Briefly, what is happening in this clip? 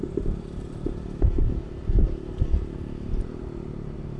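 Honda ADV 160 scooter's single-cylinder engine running steadily on a long steep downhill.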